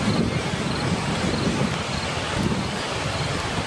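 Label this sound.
ambient noise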